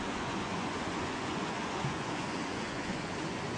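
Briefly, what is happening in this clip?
River rapids: fast white water rushing over rocks, a steady, unbroken noise of water.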